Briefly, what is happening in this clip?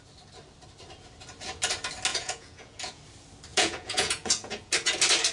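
Metal hand tools and wiring hardware clinking and clattering in a sheet-metal equipment bay.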